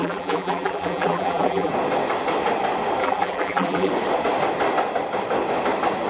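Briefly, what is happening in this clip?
Electric suburban commuter train running steadily through a tunnel, heard from the cab: continuous rolling noise of wheels on rails with a fast, fine clatter.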